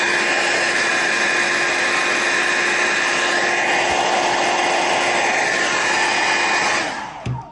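Revlon 500-watt styling-brush hair dryer blowing steadily with a whine, then switched off about seven seconds in and spinning down with a falling pitch. A light knock follows just after.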